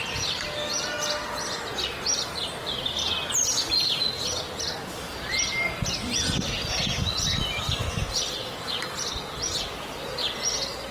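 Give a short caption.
A chorus of birds chirping in quick, short, high notes, many calls overlapping.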